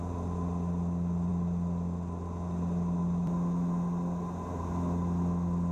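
Antonov An-26's twin turboprop engines and propellers droning steadily on approach: a strong low hum with a higher steady whine above it, swelling and fading slowly about every two seconds.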